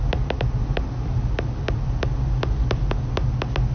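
Stylus tip tapping and clicking on a tablet's glass screen during handwriting: a quick, irregular run of sharp clicks, a few each second, over a low steady hum.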